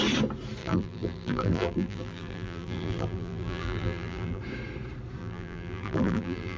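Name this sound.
hand tools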